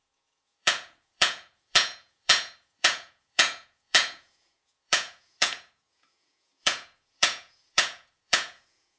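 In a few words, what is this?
hammer on anvil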